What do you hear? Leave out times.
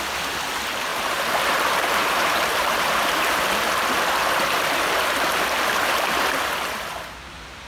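A shallow woodland river, the Muff River, rushing over stones and small rapids in a steady watery hiss.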